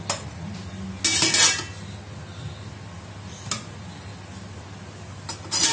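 Serving utensils knocking and scraping against a stainless steel pot as cooked stuffed vegetables are lifted out: scattered clinks, with a louder cluster about one and a half seconds in and another near the end. A steady low hum runs underneath.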